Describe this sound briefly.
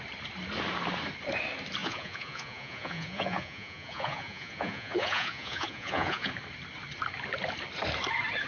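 Wet gill net being hauled hand over hand over the side of a small fishing boat: irregular splashes, drips and sharp knocks of the net and hands against the hull, over a steady wash of water.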